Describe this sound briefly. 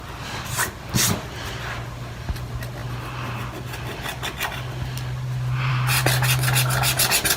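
Wooden stylus scratching the black coating off rainbow scratch-art paper in quick back-and-forth strokes.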